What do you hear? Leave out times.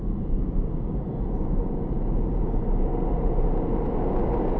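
New York City subway train approaching the station.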